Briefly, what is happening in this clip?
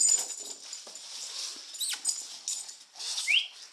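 Two English Bulldogs' claws clicking and scrabbling on a hardwood floor in quick clusters as they chase a laser dot, with jingling metal collar tags.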